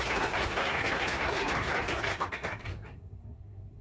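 Audience applauding: a dense run of many hand claps that dies away about three seconds in.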